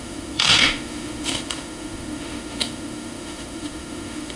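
Hands working with a hot glue gun and cardstock flowers on a cutting mat: one sharp clack a little over half a second in, then a few faint clicks and ticks as pieces are pressed into place.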